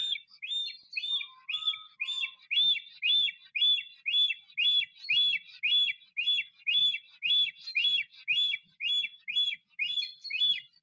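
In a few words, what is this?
black stork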